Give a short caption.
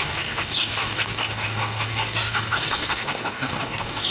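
Shepherd puppies playing with an adult dog: scattered short, high yips and squeals with scuffling among them. A low hum comes and goes underneath.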